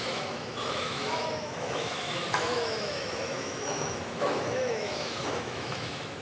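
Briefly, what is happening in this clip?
Several electric RC touring cars racing, their motors whining up and down in pitch as they accelerate and brake.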